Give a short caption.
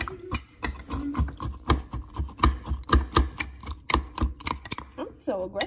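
Metal spoon jabbing and scraping inside a ceramic mug, mashing Oreo cookies into milk.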